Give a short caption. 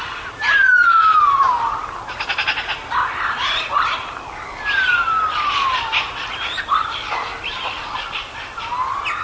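Northern cardinal singing.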